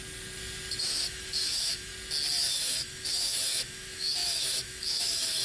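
Electric dental handpiece motors whine steadily while a heatless stone grinds against a rotating steel bur. The stone touches and lifts off in about six gritty grinding passes, roughly one a second, as it cuts a flat spot into the bur shank to make a latch-type bur.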